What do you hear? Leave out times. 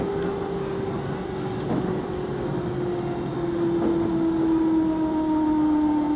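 Running sound inside a JR 211 series 5000 motor car: the motor whine falls steadily in pitch as the train slows, while the wheels click over rail joints at a slowing rhythm.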